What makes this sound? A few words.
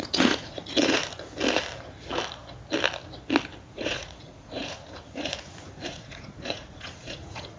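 chewing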